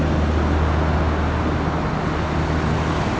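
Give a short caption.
Steady rush of ocean surf breaking on a beach, with a faint low drone underneath.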